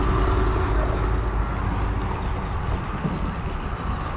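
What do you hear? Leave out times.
Road traffic running in the background as a steady low rumble.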